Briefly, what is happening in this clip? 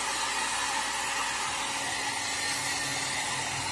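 Dr. Homes hand-held hair dryer running steadily, a constant rushing hiss of its fan blowing air.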